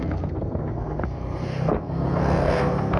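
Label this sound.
truck engine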